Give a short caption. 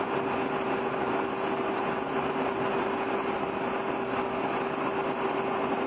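Horizontal boring mill running as a lathe, turning a shaft under a cut: a steady mechanical drone with one steady tone through it.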